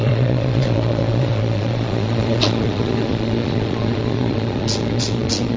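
Steady low mechanical hum, with a single click about two and a half seconds in and a quick run of four or five light clicks near the end.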